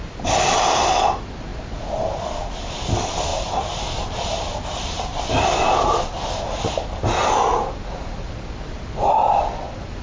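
A man breathing hard through push-ups: several forceful exhales, the loudest about half a second in and just before the end, with quicker, fainter breaths between.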